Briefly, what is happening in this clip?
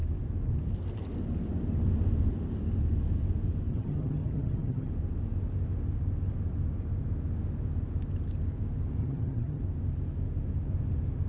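A motor running steadily with a low hum.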